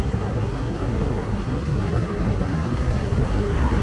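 Street traffic: motorcycle and car engines running past, a steady wash of noise that sits mostly low.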